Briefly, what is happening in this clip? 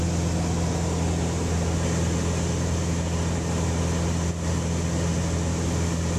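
Light propeller plane's piston engine and propeller running at a steady cruise, heard inside the cockpit as an unchanging low drone with a hiss of airflow over it.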